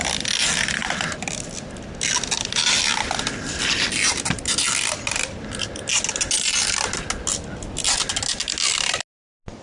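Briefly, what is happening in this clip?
Irregular rustling, crackling and scraping noises that come and go in clusters.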